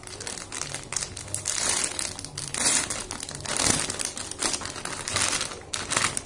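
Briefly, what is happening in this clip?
Plastic packaging crinkling as a grey poly mailer bag and the clear plastic bag inside it are handled and opened.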